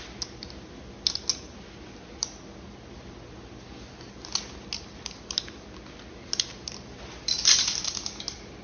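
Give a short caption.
Pizza cutter wheel rolling through stacked flour tortillas on a wooden butcher-block board: scattered soft clicks and scrapes.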